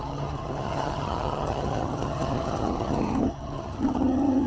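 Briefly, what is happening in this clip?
Dirt bike engine revving up and down again and again, its pitch rising and falling with the throttle, over a steady low rumble.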